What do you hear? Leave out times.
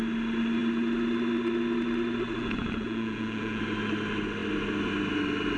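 Sport motorcycle's engine running at a steady pitch while riding at road speed, with rushing wind noise.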